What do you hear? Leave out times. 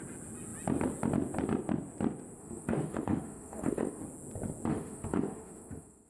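Fireworks going off.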